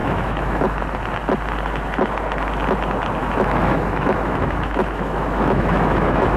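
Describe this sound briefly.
Wind rushing over the microphone and skis hissing on the hard-packed snow of a fast downhill run.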